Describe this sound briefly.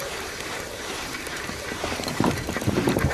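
Spinning reel being cranked to bring in a hooked fish, a steady whirring with rhythmic clicks.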